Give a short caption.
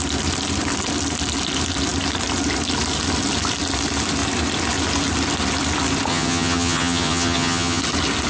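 Eggplant, onion and garlic sizzling in hot oil in a frying pan, a steady crackle throughout.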